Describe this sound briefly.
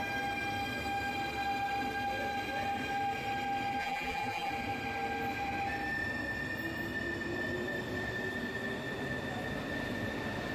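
Stadler FLIRT ETR 524 electric train at the platform: steady high-pitched whining tones over a continuous rumble.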